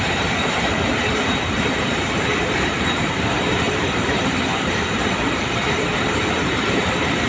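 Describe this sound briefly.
Textile mill machinery, warp knitting machines, running with a steady, dense mechanical clatter.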